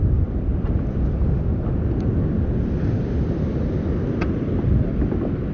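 Wind buffeting the camera microphone, a steady low rumble, with surf washing beneath it. Two brief clicks, about two seconds in and again near the middle.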